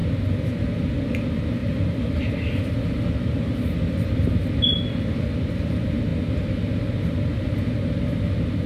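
Steady low background rumble, with one short high chirp about four and a half seconds in.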